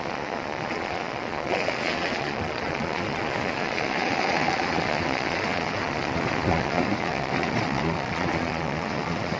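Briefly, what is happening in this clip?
Shallow, fast river rushing steadily over a gravel bed.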